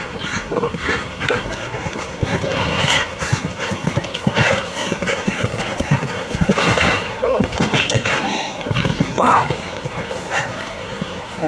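A horse cantering on grass turf: a run of hoofbeats that grows loudest as the horse passes close, about two-thirds of the way through.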